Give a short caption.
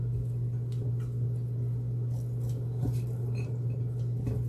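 Scattered light clicks and taps of a utensil and a gloved hand against a ceramic plate while shredded dried squid is tossed with mayonnaise, over a steady low electrical hum. The hum and the clicks cut out briefly a few times.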